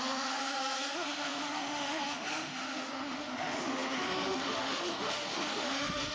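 Several radio-controlled racing boats running at speed, their motors making a high, insect-like whine whose pitch rises and falls as the boats turn.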